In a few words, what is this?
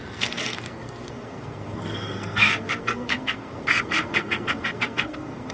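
animal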